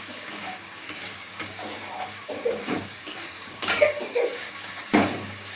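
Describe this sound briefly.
A metal spatula scrapes and knocks irregularly against a steel kadai as sauce-coated paneer and vegetables are stirred, over a frying sizzle.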